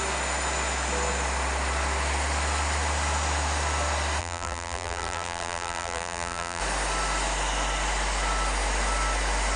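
Towbarless aircraft tug moving an airliner: its warning beeper sounds in short, evenly spaced beeps over the steady low drone of its engine.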